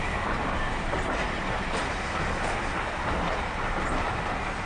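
Train running along the track: a steady rumble with a few faint clicks of the wheels passing over rail joints.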